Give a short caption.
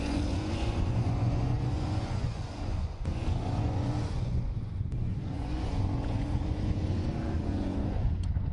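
Lifted pickup truck's engine revving hard under load, its pitch climbing in two long pushes over a constant heavy rumble, as the truck ploughs into deep snow drifts and gets stuck.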